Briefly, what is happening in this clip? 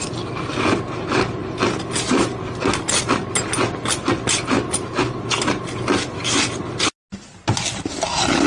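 Powdery frozen ice crunching as it is chewed close to the microphone.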